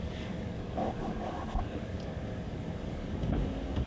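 Low steady rumble of a car heard from inside the cabin, with two short thumps, one just under two seconds in and one near the end.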